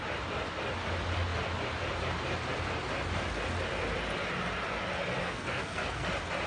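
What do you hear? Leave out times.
Lionel 779 Berkshire O-gauge model steam locomotive and its freight cars running on three-rail track: a steady mechanical rattle and rumble of motor and wheels.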